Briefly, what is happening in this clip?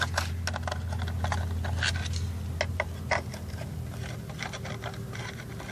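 Homemade RC excavator with its motor humming steadily while hands handle its metal parts, giving repeated clicks, scrapes and rattles.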